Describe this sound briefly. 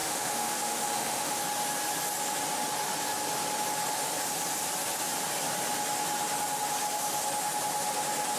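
Automatic spray guns on a reciprocator in a fluorocarbon coating booth, hissing steadily as they atomise paint. The booth machinery runs under them with a steady whine.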